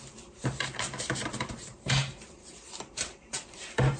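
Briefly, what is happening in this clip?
A deck of tarot cards being shuffled by hand.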